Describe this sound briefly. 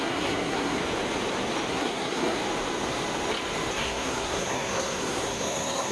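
R62A subway train pulling into an elevated station, with steady, loud wheel and track noise.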